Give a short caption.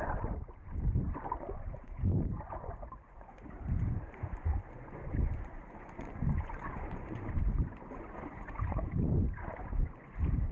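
Muffled underwater sound through a GoPro's waterproof housing: a continuous water rush with irregular low thumps and gurgles.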